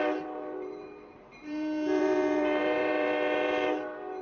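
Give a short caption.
Diesel locomotive multi-chime horn sounding four blasts, long, long, short, long, the pattern of the standard crossing signal. After it the GP38 and GP15T diesel engines throttle up with a rising rumble as the train starts off.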